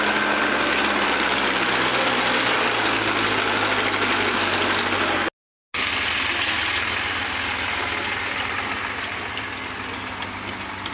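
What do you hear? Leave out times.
Tractor diesel engine running steadily from the driver's seat.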